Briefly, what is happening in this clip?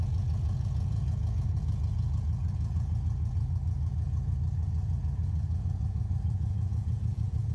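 1970 Chevrolet Chevelle SS tribute's V8 engine starting at the turn of the key and settling into a loud, steady idle with a lumpy, even pulse.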